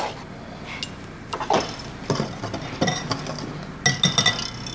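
Metal utensils clinking against a glass mixing bowl: a measuring spoon tapping and a wire whisk stirring flour and dry ingredients. Scattered light clinks, then a quick run of rattling clinks about four seconds in as the whisk works the bowl.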